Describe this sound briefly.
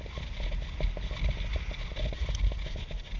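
Wind on the microphone and tyre rumble from a bicycle riding on a road.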